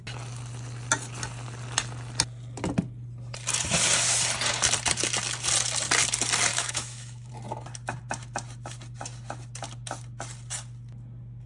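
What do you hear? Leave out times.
Kitchen food-prep handling: parchment paper crinkling in several stretches, with light clinks and taps of a spoon and a plastic food container.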